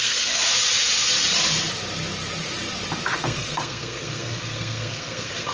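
Chunks of beef sizzling as they brown in a pot, a steady hiss that cuts off about two seconds in. Then a few faint clicks over a low hum while a chayote is peeled.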